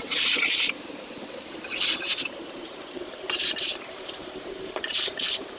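Metal spatula pressing and pushing a layered paratha across a hot tawa: short, faint hissing scrapes and sizzles, mostly in pairs about every second and a half.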